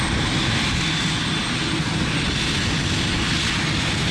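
Jet airliner engines running: a loud, steady roar with a thin high-pitched whine over it.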